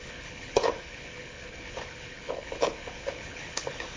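Hand screwdriver driving a wood screw into a wooden chair frame: a few irregular small clicks and creaks as the screw is turned, the loudest about a second in.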